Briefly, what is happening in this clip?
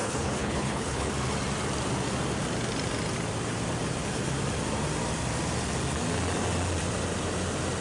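Riding in a procession of motorbikes on a 1997 Honda CBR600F: the sports bike's inline four-cylinder engine running under way, mixed with the other bikes and wind noise on the helmet-mounted microphone.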